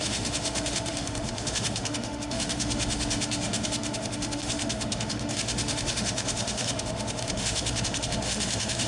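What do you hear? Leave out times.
Laser engraver stippling the surface of an airsoft gun part.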